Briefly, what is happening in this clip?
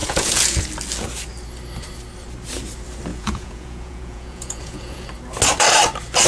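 Trading cards being handled and slid against one another.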